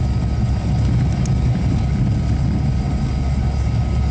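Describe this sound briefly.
Cabin noise of a Fokker 100 airliner taxiing after landing: a steady low rumble from its rear-mounted Rolls-Royce Tay turbofans at taxi power.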